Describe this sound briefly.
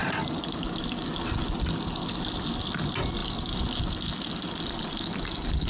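Pieces of yellow bullhead catfish frying in a pan of hot oil: a steady sizzle and bubbling.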